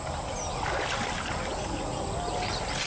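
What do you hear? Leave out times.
A hooked snakehead thrashing at the water's surface.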